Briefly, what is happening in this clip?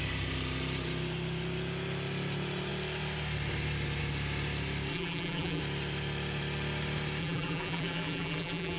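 Ducati 1098R's L-twin engine through a Termignoni racing full exhaust, ridden on the road.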